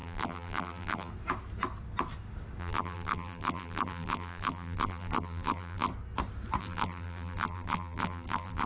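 Plastic screwdriver handle tapping along a painted wooden boat hull, about three sharp taps a second with a short pause about two and a half seconds in. Each tap gives a good sharp ringing sound, the sign of solid wood with no rot.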